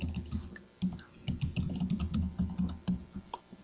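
Typing on a computer keyboard: a quick, irregular run of key clicks with a short pause about a second in, as a username and password are entered at a login prompt.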